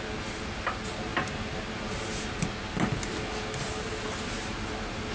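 A few light, sharp clicks as an iPhone 6s Plus display's flex cables are pressed onto the logic board connectors and the parts are handled, the sharpest about three seconds in, over a faint steady hum.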